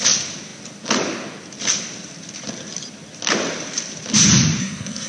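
Marine silent drill team's M1 Garand rifles being slapped, caught and handled: five sharp knocks at uneven intervals. The loudest comes about four seconds in and carries a deeper thud.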